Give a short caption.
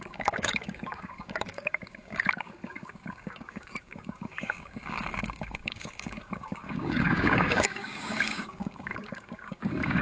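Underwater water noise picked up by a camera in a waterproof housing while the spearfisher swims: muffled rushing and gurgling that swells and fades in surges, with scattered clicks and knocks.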